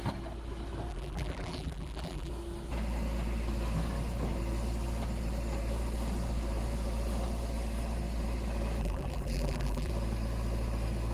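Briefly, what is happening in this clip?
Diesel engines of a JCB 3DX backhoe loader and a tipper lorry running steadily while the loader digs and loads soil.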